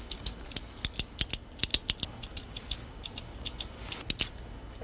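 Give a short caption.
Ballpoint pen being clicked: small, sharp, irregular clicks that come in quick clusters, over a low steady room hum.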